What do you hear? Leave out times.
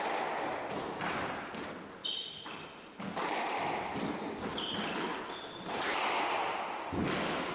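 Squash rally: rackets striking the ball and the ball smacking off the court walls in quick succession, with an echo. Short high-pitched squeaks, typical of shoes on the wooden floor, come between the hits.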